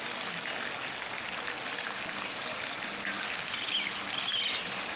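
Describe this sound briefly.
Birds calling around a pond: short, high chirps and calls scattered throughout over a steady hiss of outdoor background noise.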